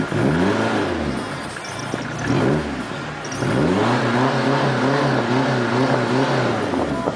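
Car engine being revved through its exhaust: two rises and falls in pitch, then held at raised revs with a quick wavering for about three seconds. A patter of sharp clicks follows near the end.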